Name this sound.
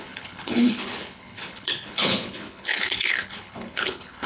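chewing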